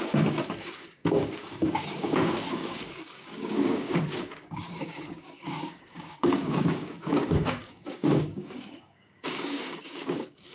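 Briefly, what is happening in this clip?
Clear plastic wrap crinkling and rustling as a plastic exhaust fan is pulled from its cardboard box and handled, with a few louder knocks of the plastic housing against the box and table.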